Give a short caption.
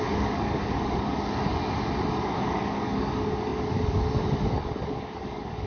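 Jet airliner's engines running as it taxis on the runway.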